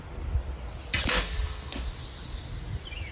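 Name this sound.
rifle shot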